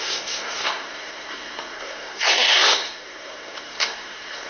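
Masking tape being pulled and pressed along a car's door pillar: soft rustling and rubbing, with one loud rasping rip of about half a second midway.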